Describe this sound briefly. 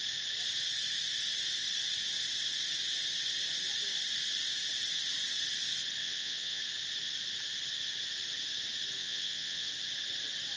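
Insect chorus droning steadily: a high, unbroken buzz with no pauses or changes.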